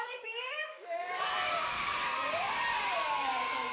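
A crowd of children cheering and shouting. After a second or so of a few voices, it breaks out loudly about one and a half seconds in and keeps going.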